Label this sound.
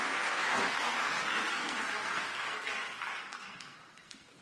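audience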